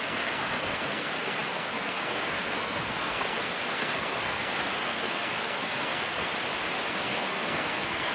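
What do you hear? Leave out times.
Muddy floodwater rushing in a swollen channel.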